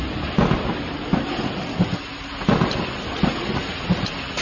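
Tornado winds blowing hard over a phone microphone in a steady low rush, broken by about half a dozen irregular thumps.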